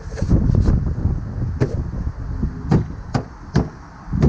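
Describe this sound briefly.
Hard plastic knocks, clicks and thuds from a Volvo VNL truck's air cleaner housing as a new air filter is pushed in and the housing cover is fitted.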